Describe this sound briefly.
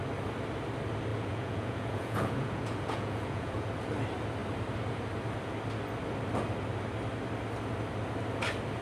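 Steady low hum of city background noise.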